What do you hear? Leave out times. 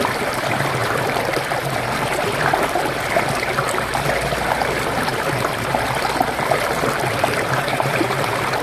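Small forest waterfall splashing and trickling steadily.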